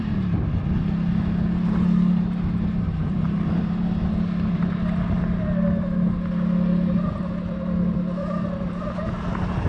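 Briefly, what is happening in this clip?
Off-road vehicle riding along a trail: a steady motor tone over a dense rush of wind and trail noise.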